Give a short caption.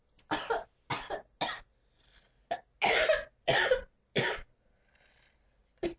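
A young woman coughing hard in several fits after a hit of smoke from a small glass pipe: a breathy exhale first.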